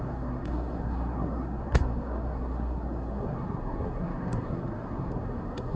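Milwaukee 7-in-1 high-leverage combination pliers stripping 20-gauge stranded wire: one sharp click about one and a half seconds in, with a few faint ticks, over a low steady background hiss.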